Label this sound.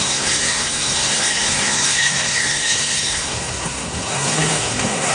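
chainsaw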